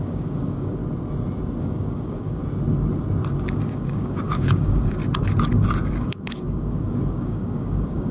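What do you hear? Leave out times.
Road noise heard inside a moving car: a steady low rumble of tyres and engine.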